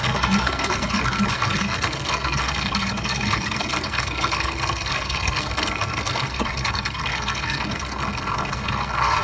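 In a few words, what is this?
washing machine drain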